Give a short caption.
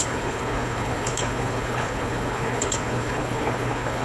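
Computer mouse clicking about a dozen times at irregular intervals, each a short sharp click, while wires are placed in a circuit-drawing program. Under the clicks is a faint steady low hum of room noise.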